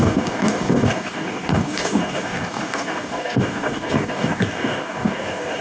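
Savannah kittens scrambling and pouncing on an upholstered couch while batting at a wand toy: irregular soft thumps and scuffs of paws on the fabric, a few each second.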